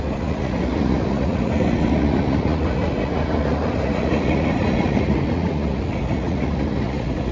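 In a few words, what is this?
freight train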